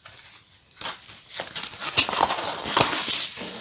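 Rustling and crinkling of packaging being handled and pulled open as a rolled diamond-painting canvas is unpacked, starting about half a second in with many small crackles.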